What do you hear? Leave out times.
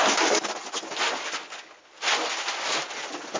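Long cardboard shipping box being opened and plastic-wrapped rocker panel covers pulled out.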